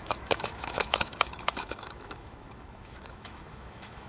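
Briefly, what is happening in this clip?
Small metal tools and fittings clinking, jangling and scraping in irregular clusters of sharp clicks during hand work on a diesel heater install.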